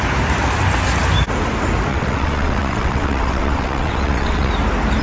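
Steady rushing of a fast-flowing brook below a footbridge, with a low rumble of wind on the microphone.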